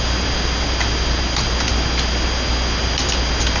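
A few scattered computer keyboard keystrokes, faint clicks at irregular intervals, over a steady low hum.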